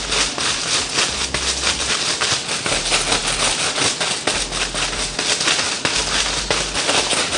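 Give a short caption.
Sheets of aluminium hair foil crinkling and rustling as they are handled and folded around bleached hair sections: a continuous run of small crackles.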